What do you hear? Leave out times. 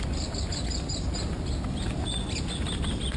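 Footsteps on a wood-chip path over a steady low rumble.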